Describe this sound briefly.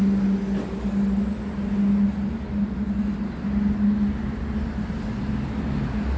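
Road traffic rumbling steadily.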